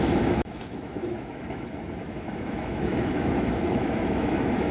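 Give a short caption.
Thunderstorm rain falling steadily in a dense, rumbling wash with scattered sharp drop ticks.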